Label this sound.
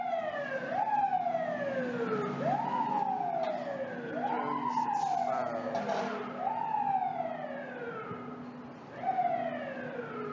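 fire engine siren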